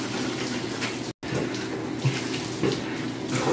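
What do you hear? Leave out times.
Bathroom faucet running steadily into the sink while hands rub and splash under the stream, with scattered short splashes.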